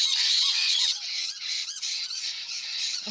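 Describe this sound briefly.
Several unfeathered baby caique parrot chicks screaming nonstop.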